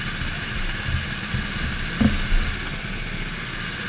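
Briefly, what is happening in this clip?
Go-kart engines idling in a line of karts, a steady mechanical drone.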